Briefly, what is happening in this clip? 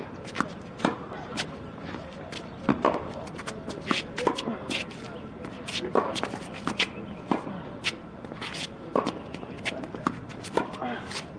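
Tennis balls being struck and bouncing on a hard court: sharp pops.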